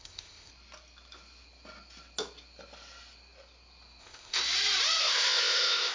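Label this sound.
cordless drill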